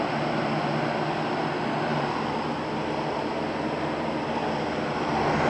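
Box fan running: a steady rush of air from the spinning blades over a low motor hum.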